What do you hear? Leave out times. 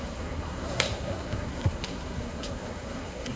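Outdoor ambience.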